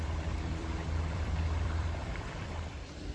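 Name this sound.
river water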